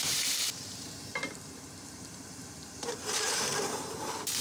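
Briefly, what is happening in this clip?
Cabbage-and-pork-belly okonomiyaki sizzling and frying in an iron pan, stirred and turned with a wooden spatula.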